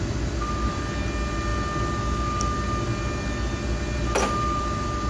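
Side cutters snipping once through the stainless wire braid of a shielded cable, a single sharp click about four seconds in, over steady room noise with a faint high steady whine.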